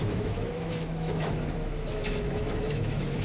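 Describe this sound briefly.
Garbage truck's engine and hydraulics running during a hopper pack-out, with a whine that wavers up and down in pitch and scattered clicks and rattles over a steady rumble.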